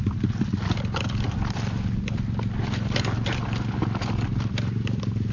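Single-cylinder four-stroke pit bike engine running at low, steady revs while rolling down a rough, rutted dirt trail, with frequent clatter and knocks from the bike over the bumps.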